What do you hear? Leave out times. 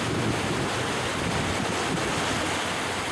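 Small waves washing in and running back over a sandy beach.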